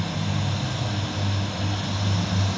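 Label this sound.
truck engine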